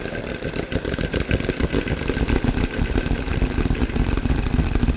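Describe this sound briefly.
Fast fingertip tapping on wooden objects, two layered tracks, drenched in added echo and reverb so the taps blur into a dense, rolling texture. It swells and eases in waves.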